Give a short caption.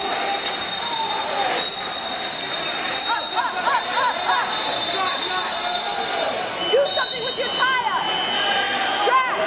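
Busy wrestling-tournament gym.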